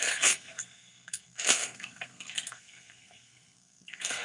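Clear plastic packaging bag rustling and crinkling as it is handled, in short bursts: a rustle at the start, a sharp crackle a little under two seconds in, small crackles after, and another rustle near the end.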